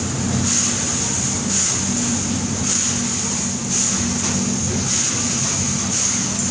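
Paddle steamer's steam engine running, its crankshaft and connecting rods turning. A steady low mechanical hum runs under a hiss that swells and fades about once a second.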